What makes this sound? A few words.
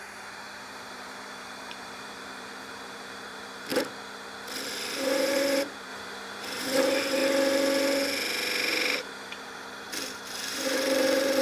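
wood lathe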